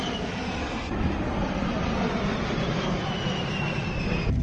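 A-10 Thunderbolt II's twin turbofan engines roaring and whining as the jet passes overhead, the high whine falling in pitch, twice over. Near the end the sound cuts suddenly to a low engine rumble.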